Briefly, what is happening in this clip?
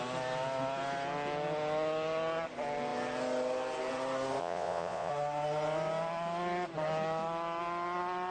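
Honda RS250 two-stroke V-twin racing motorcycle accelerating hard.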